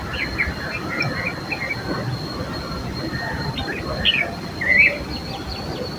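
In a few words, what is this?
bulbul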